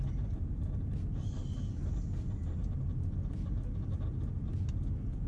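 Steady low rumble of a car's engine and road noise, heard from inside the cabin.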